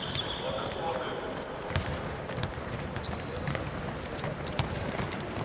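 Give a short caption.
Indoor basketball game: a basketball bouncing on the hardwood court, many short high sneaker squeaks, and players' voices, all echoing in a large hall.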